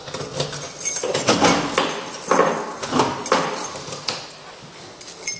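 Keys jangling amid a run of irregular knocks and clicks, busiest and loudest between about a half and three and a half seconds in.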